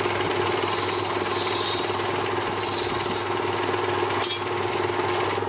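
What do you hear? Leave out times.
Small electric lathe running with a steady hum while a hand-held cutting tool shapes a spinning ebonite pen barrel.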